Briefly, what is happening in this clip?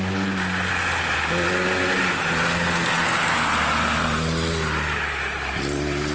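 Peugeot 106 rally car's four-cylinder engine revving hard through the gears, pitch climbing and dropping with short lifts between shifts.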